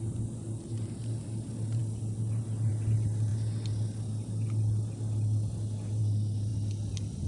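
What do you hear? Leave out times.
Distant jet airliner taking off, heard as a steady low rumble, with a high steady buzz and a few faint high chirps above it.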